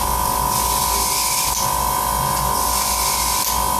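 Nail airbrush spraying blue gel colour in short hissing bursts, each cut off with a sharp click, over a steady hum.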